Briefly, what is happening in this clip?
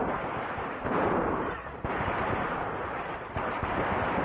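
Pistol shots fired again and again in a gunfight, each with room echo.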